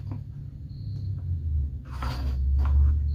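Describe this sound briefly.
Wood chisel paring a small wooden bow tie key by hand: a series of short scraping strokes.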